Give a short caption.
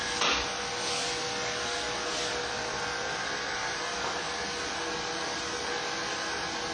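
Electric hair clippers running with a steady hum.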